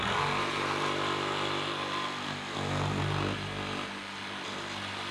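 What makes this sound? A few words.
power sander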